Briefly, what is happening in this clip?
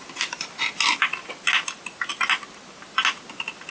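Homemade 1-inch vertical strip sander with a freshly fitted sanding belt.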